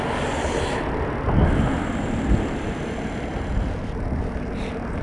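Wind buffeting the microphone: a steady low rumble under a hiss.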